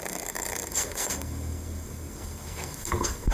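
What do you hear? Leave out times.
Handling noise of a clip-on lavalier microphone being picked up and moved: faint rubbing and rustling, with a few sharp knocks.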